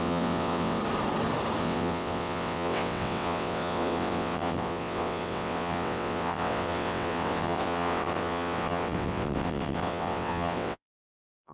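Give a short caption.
Tobu 8000 series electric commuter train pulling into the station, its wheels running over the rail joints and points.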